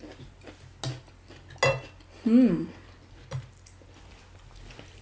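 A fork set down on a ceramic dinner plate with a sharp clack, among a few lighter clicks of cutlery and handling, and a short voiced 'mm' from one of the diners that rises and falls in pitch.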